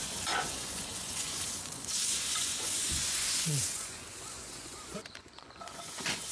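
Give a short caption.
Meat sizzling as it fries in a hot steel pan, with a few knocks and clicks of a utensil.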